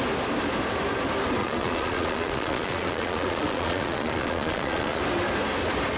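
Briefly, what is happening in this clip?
Loaded ethanol tank cars of a freight train rolling past at speed: steady noise of steel wheels on the rails, with faint steady whining tones of wheel squeal and occasional clicks.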